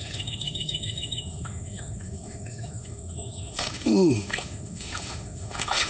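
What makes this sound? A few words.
fish splash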